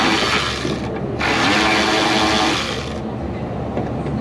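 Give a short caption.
Right-angle power drill spinning out T15 Torx fender liner screws.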